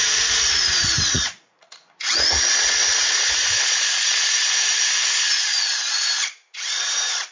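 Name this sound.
power tool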